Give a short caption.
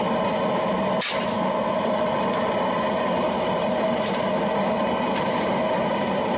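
Homemade waste-oil burner running steadily with its forced-air feed.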